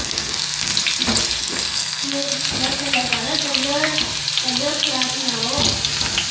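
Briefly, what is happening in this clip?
Sliced onion and whole dried red chillies sizzling and crackling in hot oil in an aluminium kadhai, with a spoon stirring them at times. The onion is being fried to golden brown for the tempering (tadka) of kadhi.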